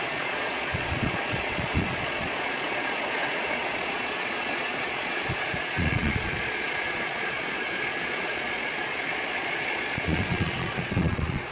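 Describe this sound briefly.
Handheld hair dryer blowing steadily on wet, freshly bleached hair: a constant rush of air with a thin steady whine.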